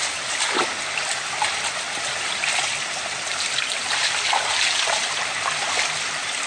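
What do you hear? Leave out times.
Water trickling in a small muddy ditch stream.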